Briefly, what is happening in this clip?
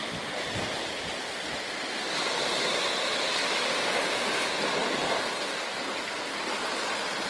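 Sea waves lapping and washing over a rocky shore, a steady rushing wash, with wind buffeting the microphone now and then.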